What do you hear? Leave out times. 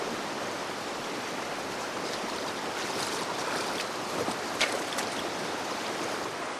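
Steady rush of flowing river water, with a few short clicks standing out above it.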